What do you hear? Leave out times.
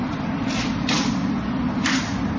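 Wing Chun wooden dummy being struck and blocked by hands and forearms: a string of about nine irregular wooden knocks and slaps against its arms and trunk.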